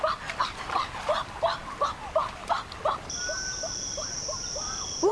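Animal calls: a string of short falling chirps, about three a second. Two-thirds of the way in, a steady high-pitched whine joins them and holds.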